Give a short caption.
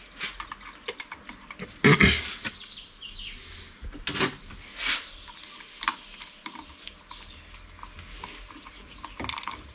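Irregular clicks and knocks of metal parts and hand tools as a Kubota tractor starter motor is being reassembled.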